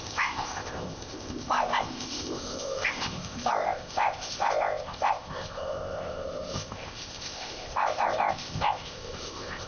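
Pugs barking in quick runs of sharp barks with pauses between the runs: alarm barking at a moose they have heard.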